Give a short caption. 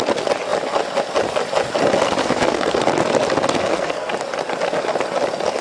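Lego passenger train's small electric motor running and its plastic wheels clattering along Lego track, heard right up close from on board as a steady rattling whir of rapid clicks.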